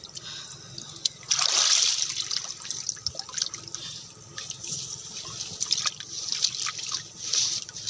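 Water splashing and trickling around people moving chest-deep in it while handling bamboo slats, with scattered light clicks and knocks. The splashing swells about one and a half seconds in and again near the end.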